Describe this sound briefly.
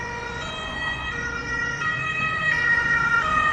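Ambulance siren stepping back and forth between tones as it passes.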